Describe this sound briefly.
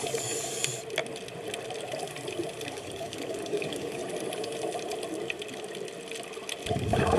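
Scuba regulator breathing heard underwater.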